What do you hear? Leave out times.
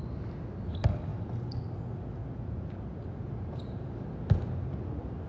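Sparring bout: about ten sharp thuds and slaps at irregular intervals.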